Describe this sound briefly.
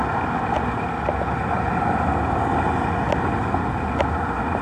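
Fire truck's diesel engine idling steadily.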